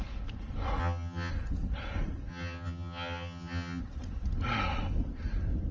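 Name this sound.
breathing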